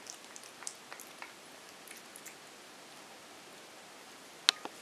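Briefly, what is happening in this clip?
Shih-tzu puppy eating softened kibble from a bowl.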